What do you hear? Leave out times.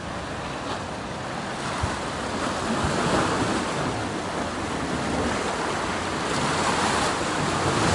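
Sea waves washing.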